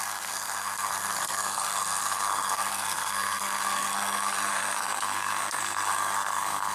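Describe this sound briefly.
Märklin H0 model trains running on pressed-steel M-track: a steady metallic rolling clatter of the wheels over the rails, with a steady low electrical hum underneath.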